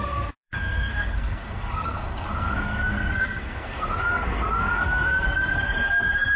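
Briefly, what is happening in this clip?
Fire truck sirens. A Pierce tower ladder's siren wails up and down.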